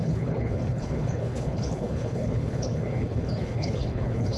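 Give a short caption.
Birds calling at a wading-bird nesting site.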